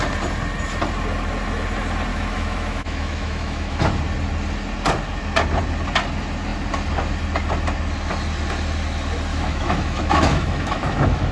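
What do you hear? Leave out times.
Acco side-loader garbage truck idling while its hydraulic arm lifts and tips wheelie bins into the hopper, with repeated knocks and clatter of bins and rubbish.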